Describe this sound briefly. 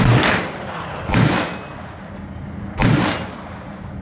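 Semi-automatic .22 LR shots from an AR-15 fitted with a CMMG .22 conversion upper.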